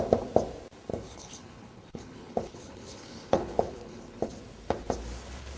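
Marker writing on a whiteboard: a scatter of short taps and strokes, about ten in all, with quiet gaps between.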